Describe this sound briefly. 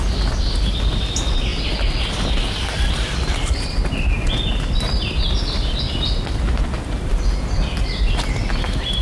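Forest songbirds singing, several birds repeating short phrases of quick high notes, with footsteps on a forest path underneath.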